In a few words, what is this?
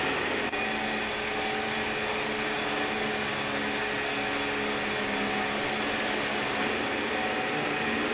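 vacuum cleaner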